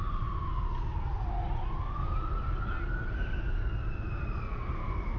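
Emergency vehicle siren in a slow wail. Its pitch falls to a low point about one and a half seconds in, rises again and falls once more near the end, over a steady low rumble.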